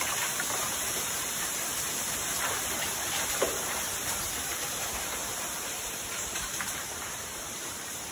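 Bamboo stalks swaying in a breeze: a steady rush of wind through the leaves, with a few short knocks from the stalks, the sharpest about halfway through.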